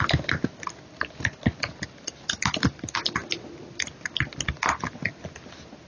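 Computer keyboard being typed on: irregular key clicks, a few a second, with one louder keystroke a little before the end.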